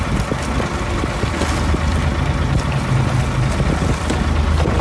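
Escort boat's engine running with a steady low drone, wind buffeting the microphone and the choppy sea washing against the hull, with a few light knocks.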